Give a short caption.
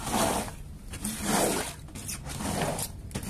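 Rubber-bladed floor squeegee dragged in repeated strokes across a soaked carpet, squeezing water out of the pile and pushing it off.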